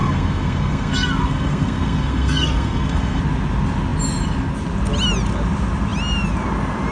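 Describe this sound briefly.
A kitten meowing over and over.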